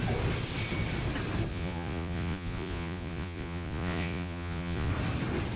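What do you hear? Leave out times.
Wind buffeting the microphone over a low rumble.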